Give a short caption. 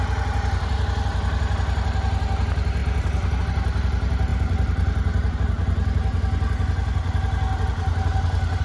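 Suzuki V-Strom 650's 645 cc V-twin engine idling steadily.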